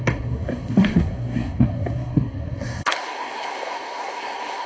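A few short clicks and knocks of a metal suspension arm and tools being handled on a workbench, the loudest about a second in. At about three seconds this gives way abruptly to a steady hiss with a faint high hum.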